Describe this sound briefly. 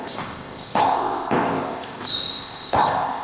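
Tennis ball being hit against a wall with a racket and bouncing on a hard tiled floor.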